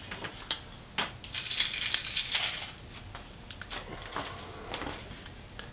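Scattered light clicks, taps and scraping of hands handling small workshop hardware, with a longer stretch of scraping about one and a half to two and a half seconds in.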